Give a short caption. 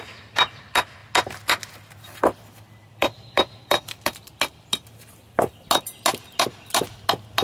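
Hammer striking stone in quick, uneven blows, chipping at a cut rock to take away the saw-cut mark, with a couple of short pauses between runs of strikes.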